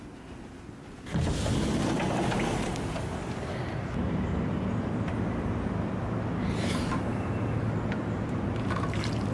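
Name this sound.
water tap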